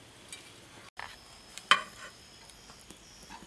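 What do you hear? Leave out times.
Roti cooking on a flat iron pan over a wood fire: scattered sharp clicks and knocks, with a few short runs of metallic clinks, over a faint steady background.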